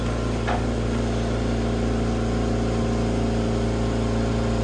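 Steady low hum of a motor or fan running, unchanging in pitch and level.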